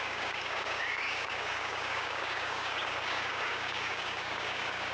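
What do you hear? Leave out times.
Audience applauding steadily, a dense crackle of many hands clapping.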